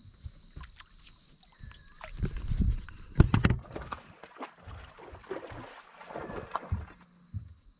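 Knocks and bumps against a small aluminium fishing boat, with a little water sloshing; the loudest thumps come about two and a half to three and a half seconds in. A steady high-pitched insect drone runs underneath and stops shortly before the end.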